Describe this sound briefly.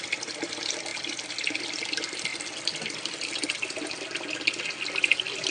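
Water pouring from one plastic bucket into another, splashing into the part-filled bucket as it fills.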